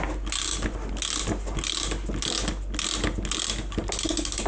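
Rasping, ratchet-like metal clicking in about eight strokes, one every half second or so, as an electric scooter's shock absorber is turned out of its threaded mount by hand, with a quick run of clicks near the end.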